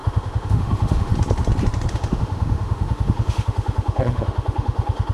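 Royal Enfield Himalayan's single-cylinder engine running at low revs, a steady rapid thumping of about ten to twelve beats a second.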